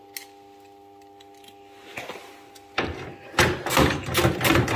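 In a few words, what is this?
ratchet wrench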